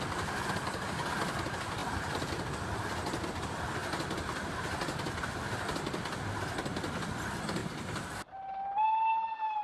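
Passenger coaches of a 15-inch-gauge miniature train rolling past, a steady rumble of wheels on rail. It cuts off sharply about eight seconds in, and a locomotive whistle sounds, one held tone rising slightly in pitch.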